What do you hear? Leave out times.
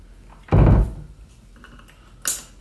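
Irregular dull knocks and clicks of needle-nose pliers and solid copper wire against a metal electrical box, as a ground wire is bent and wrapped around the box's grounding screw.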